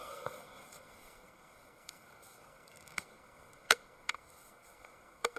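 Handling of a leather drinking bottle and its stopper: a short ringing knock at the start fades over about a second, then a few sharp clicks, the loudest about three and a half seconds in, as the stopper is pulled out.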